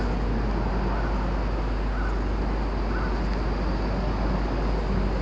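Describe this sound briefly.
Steady background rumble and low hum of an elevated railway station platform.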